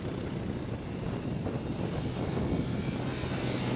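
Engines of a group of off-road vehicles driving past in a line across sand, a steady drone.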